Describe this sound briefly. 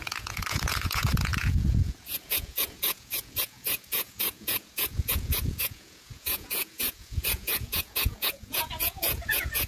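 Aerosol can of high-temperature matte black spray paint hissing in bursts as it is sprayed onto a motorcycle engine's cylinder and cases.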